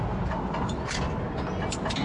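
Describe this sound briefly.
Steady wind rumble on the microphone with a low hum, broken by a few sharp clicks and knocks.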